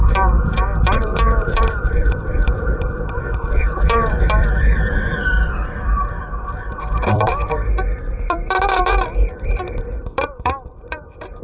A Kite String in Golden Valley, Malvern, Worcestershire, UK - Flying a Kite
A mono recording made with a cheap contact mic atached to the kite string on a blustery day.
England, United Kingdom, 13 March 2021